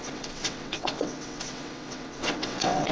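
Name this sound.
food handling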